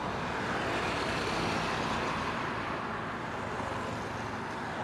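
Steady roadside traffic noise, vehicles running along a street close by.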